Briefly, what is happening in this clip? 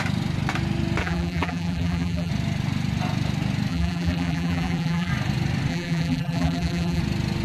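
Komatsu PC45 mini excavator's diesel engine running steadily at working revs.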